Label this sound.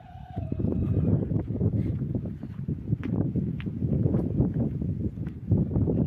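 bird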